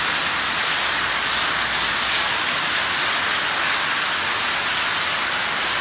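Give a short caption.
Heavy rain pouring steadily onto roofs and paved ground, an even, unbroken hiss.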